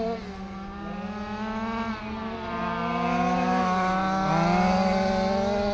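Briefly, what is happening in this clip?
Several quarter-scale RC sprint cars racing around an oval. Their engines overlap, with the pitch rising and falling again and again as the cars speed up and slow for the turns.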